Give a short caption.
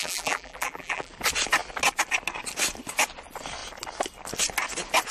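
A man slurping saucy instant noodles fast, with a dense run of quick wet slurps, chewing and mouth smacks.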